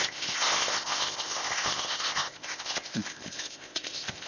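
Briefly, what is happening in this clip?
Kitchen towel damp with isopropyl alcohol rubbed over the plastic body of a OO-scale model goods van.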